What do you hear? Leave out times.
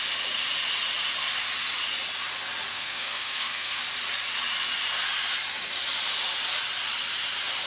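Applied Aquablaster wet abrasive blaster spraying a jet of water and grit against a steel tank hull to strip the paint, a steady loud hiss. A faint low hum sits underneath.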